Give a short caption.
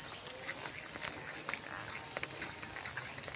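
A steady, high-pitched chorus of insects, with the light, irregular taps and scuffs of footsteps walking along a narrow concrete footpath.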